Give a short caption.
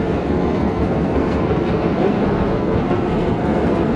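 Boat engine running with a steady low rumble and a fast pulsing beat, with a couple of light knocks on deck late on.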